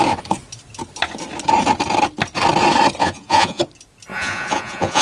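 A wooden block scraping and rubbing against the inside of an old wooden clock case as it is worked loose by hand, in irregular scrapes with several sharp knocks and clicks.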